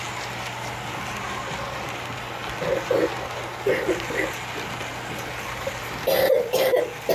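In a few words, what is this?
cough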